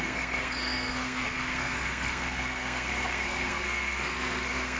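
Fire truck engine running steadily at close range, a constant drone with a thin high whine over it.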